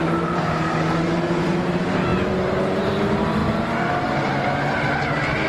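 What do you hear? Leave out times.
A pack of Lightning Rods oval-racing saloon cars running hard around the track. Several engines are heard at once at different pitches, each rising and falling as the cars accelerate and lift through the bends.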